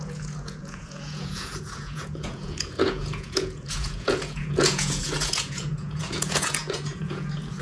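A person biting and chewing a mouthful of egg roll close to the microphone: a run of short wet mouth clicks and smacks, busiest in the second half.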